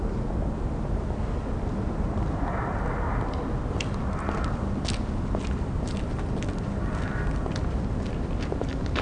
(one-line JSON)
{"title": "Berlin: Vermessungspunkt Maybachufer / Bürknerstraße - Klangvermessung Kreuzkölln ::: 25.04.2012 ::: 01:50", "date": "2012-04-25 01:50:00", "latitude": "52.49", "longitude": "13.43", "altitude": "39", "timezone": "Europe/Berlin"}